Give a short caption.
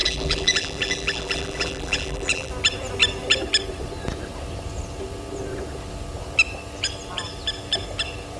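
Blacksmith lapwings calling: rapid series of sharp metallic 'tink' notes, in three bouts, over a faint steady hum.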